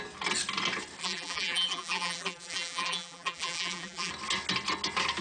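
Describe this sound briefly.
Irregular metallic clicking and ticking as a steel T50 Torx bit is turned by hand to back out a wheel bearing retaining bolt, the bit and bolt rattling against the cast hub.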